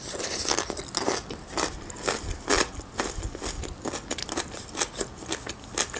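Chewing and eating rotisserie chicken: a string of short, irregular mouth clicks and bites.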